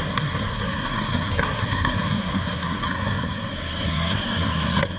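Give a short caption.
Honda ST1300's V4 engine running steadily under way, heard from a camera on the bike, with road and wind noise.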